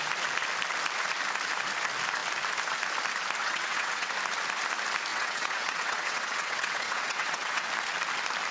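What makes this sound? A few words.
audience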